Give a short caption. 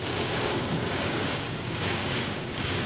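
Pre-soak spray from a D&S 5000 in-bay automatic car wash hissing against the car's windows and body, heard from inside the closed cabin over a low steady rumble.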